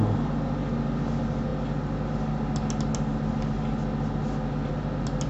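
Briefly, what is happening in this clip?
Steady low electrical hum with a few sharp computer mouse clicks.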